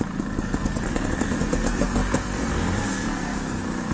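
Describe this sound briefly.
Trials motorcycle engines running at idle throughout.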